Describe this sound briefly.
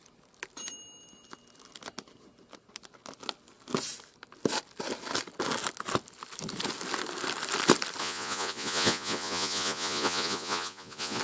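Plastic shipping mailer being slit with a craft knife and pulled apart by hand, the plastic crinkling and tearing, with an inner plastic bag rustling.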